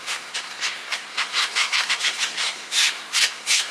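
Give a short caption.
Foam sponge brush scrubbing a coffee grunge stain onto painted stuffed fabric candy corns.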